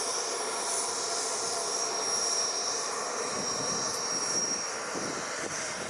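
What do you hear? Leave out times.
Twin GE F414 turbofans of a US Navy F/A-18F Super Hornet running on the airfield.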